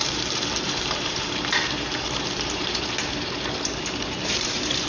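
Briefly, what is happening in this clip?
Cabbage vadas, fritters of ground lentil and rice batter, deep-frying in hot oil in a steel pan.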